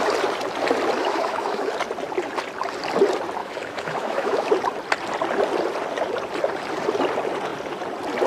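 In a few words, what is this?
water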